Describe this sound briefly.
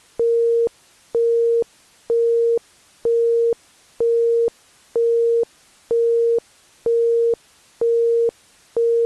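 Isochronic brainwave-entrainment tone.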